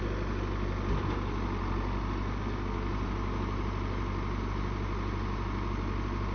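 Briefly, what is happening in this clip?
Diesel engines of a Caterpillar 424B backhoe loader and a Massey Ferguson tractor running steadily.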